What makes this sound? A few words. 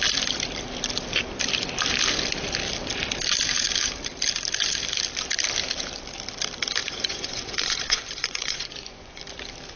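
clicks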